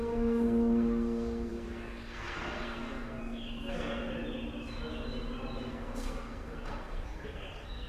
the Dominican Monastery, Ptuj - cloister, ambience
harp, steps, small talks, birds from outside ...
Ptuj, Slovenia